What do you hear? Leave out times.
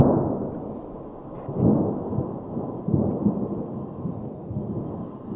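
Thunder from a nearby thunderstorm.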